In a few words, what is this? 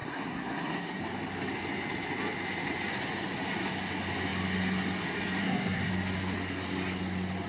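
combine harvester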